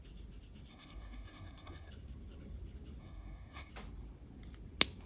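Water-based marker tip scratching across paper in many short colouring strokes, faint, with a sharp click about five seconds in.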